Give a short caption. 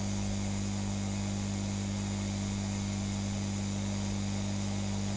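Hot-air rework station blowing: a steady electrical hum with a higher overtone over a light hiss of air. The speaker puts the strong interference ("mucho acople") down to the heating element in the soldering station's supply.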